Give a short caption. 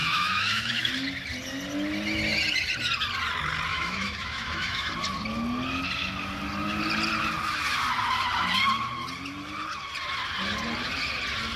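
BMW E46 coupe doing donuts.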